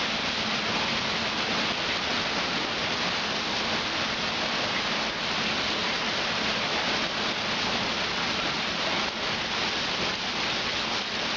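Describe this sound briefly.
Heavy rain falling steadily onto standing floodwater and pavement, a dense even hiss of drops on water.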